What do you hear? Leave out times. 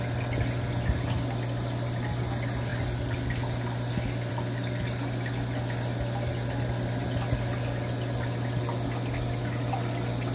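Aquarium equipment running: a steady low hum under trickling water, with a few faint clicks.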